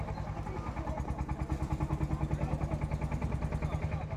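An engine running steadily with a fast, even throb, a little louder through the middle and easing off near the end.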